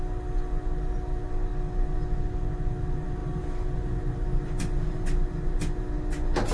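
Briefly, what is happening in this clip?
ČKD Tatra T6A5 tram: a steady electrical hum of several tones over a low rumble.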